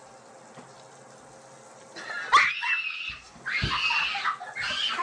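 High-pitched squealing and shrieking from a person, in three loud bursts starting about one and a half seconds in, with a thump in the middle.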